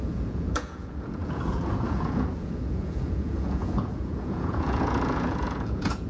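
Passenger train running at speed, heard from inside the carriage: a steady low rumble of wheels on rails. Two sharp clicks come through, about half a second in and again near the end.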